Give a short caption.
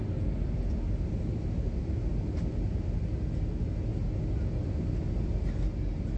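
Steady low roar inside a passenger airliner's cabin in flight: engine noise and rushing air, with a few faint ticks.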